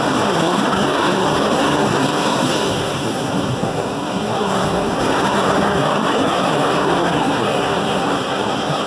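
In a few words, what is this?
ocean waves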